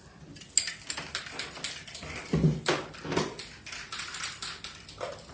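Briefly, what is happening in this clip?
A large sheet of card being handled and set down on a paper-covered tabletop: rustling with a run of light taps and knocks.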